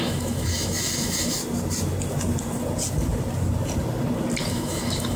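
Cat licking and chewing at small scraps of food on a wooden tabletop: faint, scattered wet clicks and smacks, with one sharper click about a third of half a second in.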